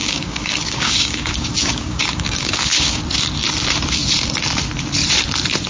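Ice crackling and crunching: irregular sharp clicks and crunches several times a second, with a louder cluster about halfway through.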